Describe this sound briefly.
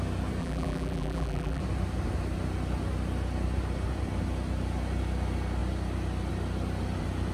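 Bin-washing trailer's engine running steadily at a constant speed.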